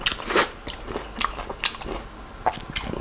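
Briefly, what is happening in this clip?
Close-miked chewing and crunching of crispy fried chicken and french fries, a steady run of short crisp bites.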